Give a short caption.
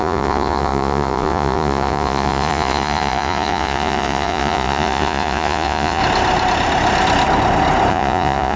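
Heavy diesel engines of tracked earthmoving machines, a Volvo crawler excavator and a Komatsu D50A-15 crawler bulldozer, running steadily under work. The drone continues throughout.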